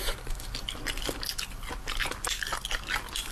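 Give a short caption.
Cooked crayfish shells cracking and crackling as they are pulled apart and peeled by hand, with biting and chewing; many small sharp crunches come irregularly throughout.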